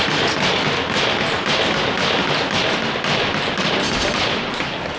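Rhythmic knocks, about two a second, that fade out near the end.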